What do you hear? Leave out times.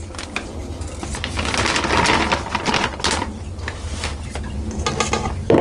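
Disposable plastic piping bag crinkling and rustling as it is handled and filled with spoonfuls of meringue, with a few knocks of a spoon against a stainless steel mixing bowl.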